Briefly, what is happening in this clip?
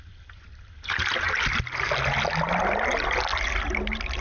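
Muffled rumble and buffeting of wind and lapping lake water picked up by a GoPro in its waterproof housing held just above the surface, with a few sharp knocks.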